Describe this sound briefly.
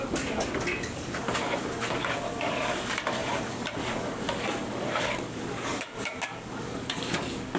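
Restaurant kitchen clatter: irregular knocks and clinks of metal pots, lids and utensils, over a steady low hum.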